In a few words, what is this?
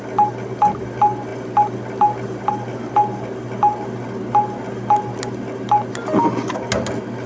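phone keypad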